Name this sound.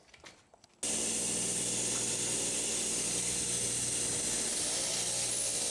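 bench grinder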